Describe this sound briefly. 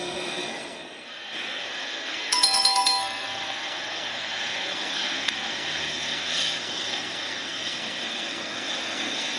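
Jet airliner engines running steadily as a Boeing 767 freighter taxis.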